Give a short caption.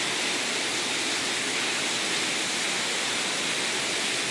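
Water rushing and churning through the hatchery's fish ladder: a steady, even roar of turbulent water with no breaks.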